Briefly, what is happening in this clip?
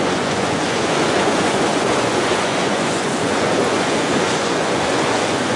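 Steady rush of wind and breaking surf, with wind buffeting the microphone.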